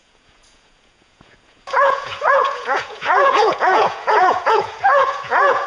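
A pack of English hounds baying treed at the base of a tree where they have a black bear up: loud, overlapping barks, two or three a second. The barking starts abruptly about two seconds in, after near quiet.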